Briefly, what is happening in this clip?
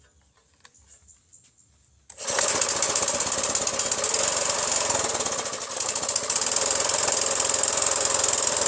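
GX200-type small single-cylinder engine being pull-started after a piston-ring rebuild.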